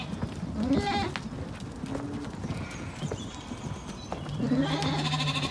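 Zwartbles sheep bleating as the flock moves along: a short bleat about half a second in and a longer, low held baa near the end, with faint birdsong in between.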